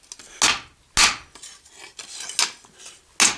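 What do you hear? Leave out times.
Blacksmith's hand hammer striking a hot leaf-spring steel blade on an anvil: a run of light, irregularly spaced blows that straighten the forged blade.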